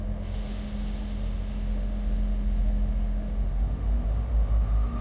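Two South Western Railway Class 159 diesel multiple units approaching, a low engine rumble growing slowly louder, with a faint high squeal near the end.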